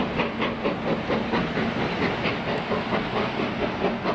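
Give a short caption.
Steam-hauled passenger coaches rolling past with a steady clickety-clack of wheels over the rail joints, as the Castle-class 4-6-0 steam locomotive 7029 Clun Castle works the train away, exhausting steam.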